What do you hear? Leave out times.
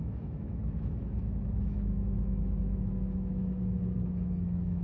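Interior sound of a city route bus on the move: engine and drivetrain hum over low road rumble. The hum holds a steady pitch.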